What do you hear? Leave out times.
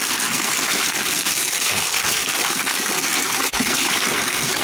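Steady gushing of a stream of water pouring into a full plastic bucket.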